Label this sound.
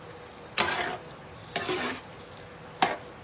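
spatula stirring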